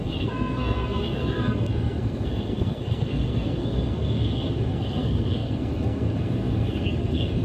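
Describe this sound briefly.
Outdoor ambience.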